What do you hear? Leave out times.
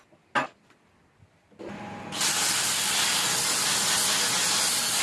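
Sandpaper held by hand against a jackfruit-wood vase spinning on a wood lathe.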